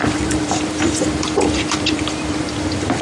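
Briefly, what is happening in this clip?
Thin plastic water bottle handled in the hands: irregular crinkling and clicking of the plastic, with a little water moving inside, as the cap is worked back on. A faint steady hum runs underneath.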